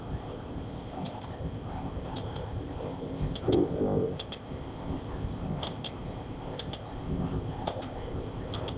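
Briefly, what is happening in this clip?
Computer mouse clicking.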